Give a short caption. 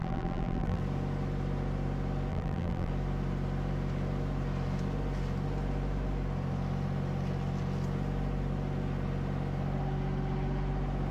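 A mini excavator's diesel engine running steadily under the operator's seat while the boom and bucket are worked.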